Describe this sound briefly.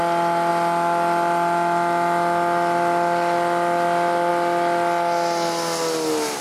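Portable fire pump's petrol engine running flat out, pumping water through the hose lines.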